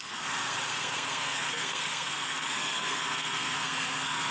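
A small motor running steadily at a constant pitch, with a steady hiss over it.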